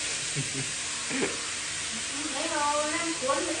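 A man's voice: two short chuckles, then a few words, over a steady hiss.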